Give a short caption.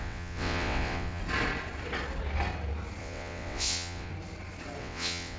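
A large porcelain floor tile being set down on mortar and shifted into line by hand with suction-cup lifters: a series of short scraping and rubbing sounds.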